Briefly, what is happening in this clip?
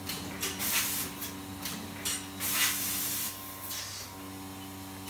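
Vertical form-fill-seal packing machine running.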